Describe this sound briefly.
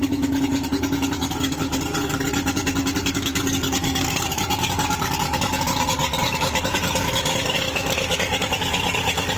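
Mercury 200 2.5L V6 two-stroke outboard running steadily at a low, even speed.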